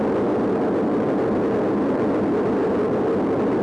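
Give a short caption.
Steady, loud engine-room noise of a large B&W two-stroke marine diesel engine running.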